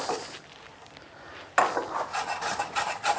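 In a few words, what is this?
hand plane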